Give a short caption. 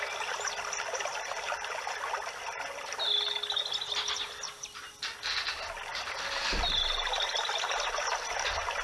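A small stream of running water trickling steadily.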